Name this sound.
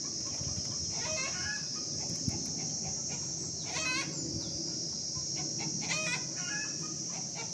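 chicken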